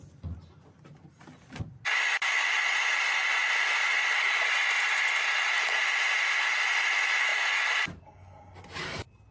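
Aerosol spray hissing steadily for about six seconds, starting and stopping abruptly, as a white coating is sprayed onto the sand mould cavity. Light knocks and scrapes come before it.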